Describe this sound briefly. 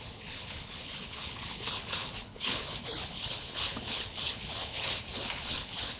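Hand sprayer misting a liquid onto a car bonnet.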